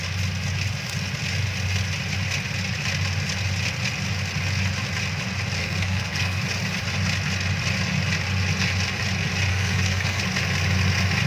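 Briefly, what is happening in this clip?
Kubota DC-70 combine harvester's diesel engine running steadily as it cuts rice, growing gradually louder as the machine comes closer.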